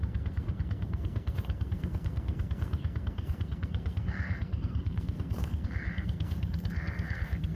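A crow cawing about five times in the second half, short hoarse caws with two close together, over a steady, fast, low throbbing in the background.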